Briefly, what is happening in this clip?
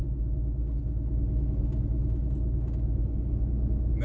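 Cab noise of a lifted 6.7-litre turbodiesel 3500 pickup on 37-inch tyres driving on a snow-covered road.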